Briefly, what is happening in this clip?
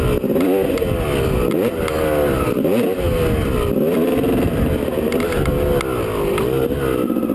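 Two-stroke Honda dirt bike engine being ridden hard, revving up and dropping back again and again as the rider throttles through the track's jumps and turns. It is heard close up from a helmet camera.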